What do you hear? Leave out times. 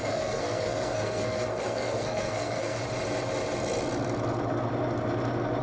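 Shop-built wood lathe spinning a laminated banjo rim blank while a cutting tool shaves down its outer skin.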